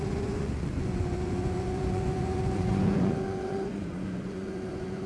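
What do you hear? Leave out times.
Yamaha FZR600R's inline-four engine running hard on the road, heard under heavy wind noise on the helmet microphone.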